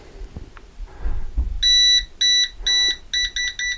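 GVDA GD156 gas detector alarm beeping as it detects paint-spray fumes. A low rumble comes first, then about two seconds in the high-pitched beeps start about half a second apart and quicken into rapid beeping.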